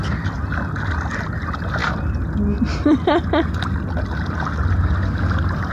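Water gurgling and lapping around a swimmer paddling beside a sailboat's hull, over a steady low rumble of wind. A little past halfway, three short, loud vocal sounds come in quick succession.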